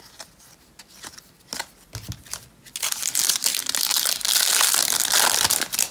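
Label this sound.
card pack wrapper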